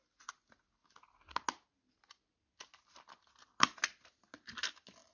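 Flexible clear plastic cassette case being handled with a tape cassette inside: scattered light clicks and rattles of plastic on plastic. The sharpest clicks come about three and a half and four and a half seconds in.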